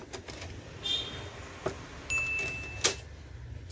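Plastic clicks and knocks of an ink cartridge being handled and pressed into the carriage of a Canon G1000 ink-tank printer, with the loudest click about three seconds in. A steady high beep sounds for under a second just before it.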